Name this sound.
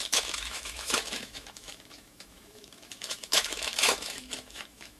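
card pack wrapper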